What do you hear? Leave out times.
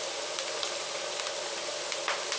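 Rehydrated dried mushrooms frying in butter and oil in a nonstick pan, a steady sizzle.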